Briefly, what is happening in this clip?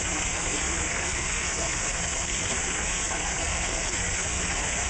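Thin stream of water from a garden pond's statue fountain falling into the pond, an even, unbroken splashing trickle with no separate splashes.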